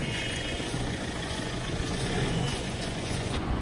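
Outdoor vehicle noise: a car engine running nearby, a steady low hum that rises and falls slightly over the background.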